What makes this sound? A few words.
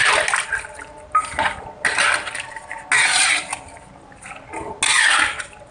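spatula in wok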